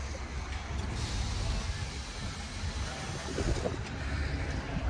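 A Dodge Challenger 1320's 6.4-litre HEMI V8 running at low revs as the car is driven slowly into a service bay, a steady low exhaust drone.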